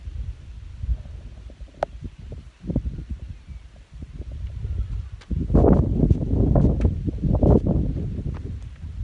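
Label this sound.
wind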